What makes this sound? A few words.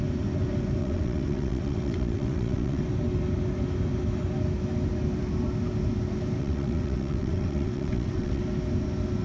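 airliner cabin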